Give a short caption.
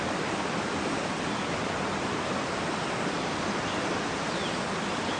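Small forest stream rushing over rocks in a steady, even wash of water noise.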